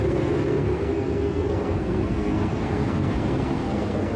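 Steady low mechanical drone with a faint hum, holding even with no sharp knocks.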